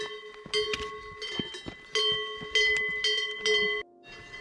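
Cowbells on grazing alpine cattle clanking in irregular strokes, each clank ringing on. The clanking cuts off suddenly about three and a half seconds in.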